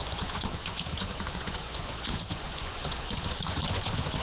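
Typing on a computer keyboard: a run of irregular keystroke clicks, picked up by a video-chat participant's microphone over a steady low hum.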